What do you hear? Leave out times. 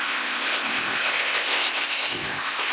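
Rally car driven hard on a gravel stage, heard through the crew's helmet intercom: a steady hiss of tyre and gravel noise with a faint engine note underneath.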